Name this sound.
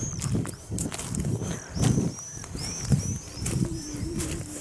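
footsteps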